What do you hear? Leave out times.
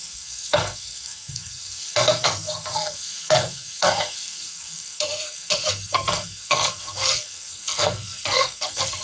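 Coconut milk poured into a hot wok of fried beef sizzles loudly.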